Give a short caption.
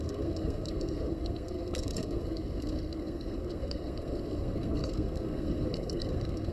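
A bicycle riding on pavement.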